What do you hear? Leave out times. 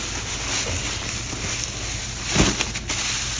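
Handling noise as a leather jacket is uncovered and lifted out of its box.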